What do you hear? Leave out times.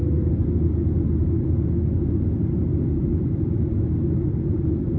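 Steady, loud cabin drone of a Boeing 737-800 in its climb after takeoff.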